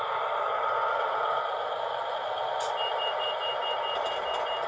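Sound-fitted OO gauge Realtrack Class 156 model's onboard speaker playing a diesel multiple unit idling at the platform. A click comes at about three seconds, then a rapid high beeping, the door-closing alarm that comes before the unit departs.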